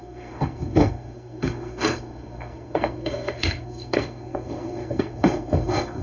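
Irregular light knocks and clicks of soap bars and a red-handled soap cutter being handled in a slotted bamboo soap-cutting box, the sharpest two near the start, over a faint low hum.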